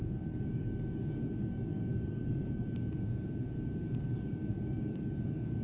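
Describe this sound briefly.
Steady jet engine noise heard inside an airliner cabin during the climb after takeoff: an even low rumble with a thin steady whine above it.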